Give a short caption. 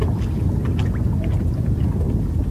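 Choppy water lapping and slapping against a small boat's hull, over a steady low wind rumble on the microphone, with scattered light ticks and splashes.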